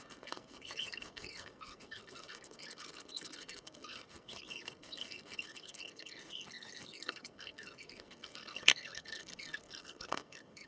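Polystyrene foam squeaking and creaking as a knife blade scrapes and cuts it and fingers press on it: many short squeaky scrapes, with a sharp click about nine seconds in.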